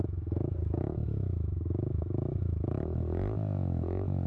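Yamaha R15 V4's 155 cc single-cylinder four-stroke engine running through an aftermarket Akrapovic slip-on exhaust, idling with repeated short throttle blips that rise and fall in pitch, most often in the second half.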